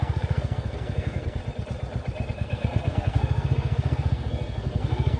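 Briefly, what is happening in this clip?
Motorcycle engine running while riding along, with a fast, even pulsing beat.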